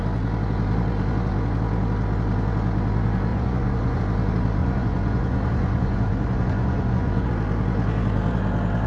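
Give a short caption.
John Deere 100 Series riding lawn mower's engine running at a steady speed as the mower drives along.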